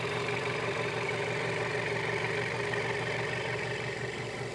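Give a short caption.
Hegner Multicut 2S scroll saw running steadily, its reciprocating blade cutting a small piece of wood.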